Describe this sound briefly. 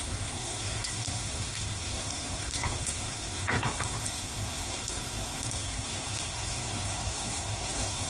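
French toast frying in a nonstick pan.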